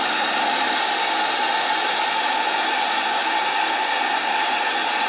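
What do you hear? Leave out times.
Model PMR V-twin double-acting oscillating steam engine running fast on steam from a Saito BT1L boiler, giving a loud, steady hiss without a break.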